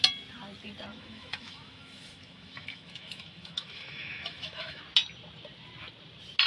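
A metal spatula scraping and clinking in a metal karahi and on a clay plate as fried potatoes are lifted out. There are a few sharp knocks, spaced out through the clip.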